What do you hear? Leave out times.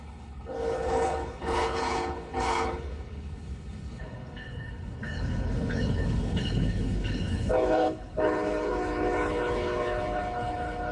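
Norfolk Southern diesel freight locomotives passing, sounding their air horns in a chord in a series of long and short blasts over the low rumble of engines and wheels.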